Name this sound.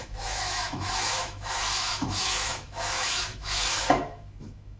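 sandpaper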